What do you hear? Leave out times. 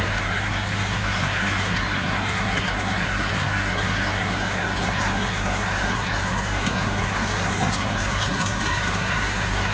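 Kioti CK3510 SE tractor's three-cylinder diesel engine running at a steady speed while driving a PTO rotary tiller through garden soil, with a loud, even hum and a few light clinks here and there.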